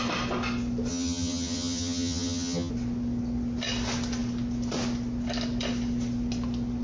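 Off-camera kitchen handling sounds: a quick run of knocks and clinks, then a steady hiss for about a second and a half, then two sharper single knocks, over a low steady hum.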